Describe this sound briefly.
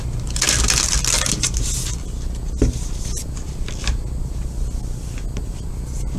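Tarot cards being shuffled by hand.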